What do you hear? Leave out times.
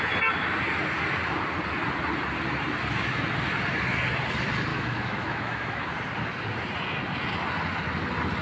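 Steady outdoor background noise, a continuous hiss with a low rumble beneath.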